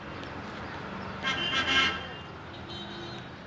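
Street traffic with vehicle horns tooting over a low engine hum. The loudest toot comes about halfway through, and a fainter one follows about two and a half seconds in.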